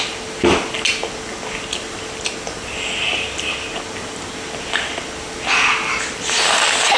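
Young child eating corn on the cob: short, wet biting and chewing noises in bursts, with a sharp click about half a second in.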